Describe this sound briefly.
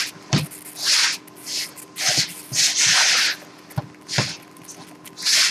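Spatula strokes scraping and turning crumbly pie-crust dough in a mixing bowl.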